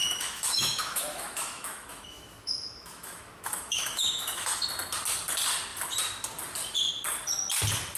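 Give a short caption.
Table tennis rallies: a celluloid ball is struck back and forth by rackets and bounces on the table, making a run of sharp, ringing pings and clicks at an uneven pace, with breaks between points.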